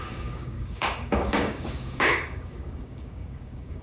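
A few faint, brief crackles as a scrap of brittle denim char cloth is torn apart by hand.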